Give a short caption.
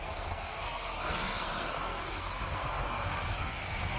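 Outdoor background noise.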